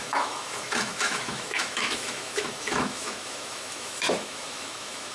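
Light, irregular clicks and clacks of plastic kitchenware being handled: a bottle's flip-top cap worked open and plastic measuring spoons knocking together. There are about a dozen, with the loudest clack near the end.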